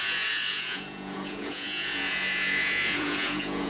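Bench-mounted electric grinding machine abrading a piece of horn: a loud rasping grind over a steady motor hum. The grinding drops out briefly about a second in and again near the end, as the work is lifted off the wheel.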